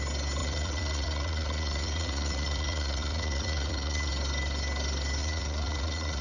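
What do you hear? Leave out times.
Truck-mounted borewell drilling rig running while it drills a bore, a loud, steady, unbroken machine noise with a strong low hum and a thin high whine.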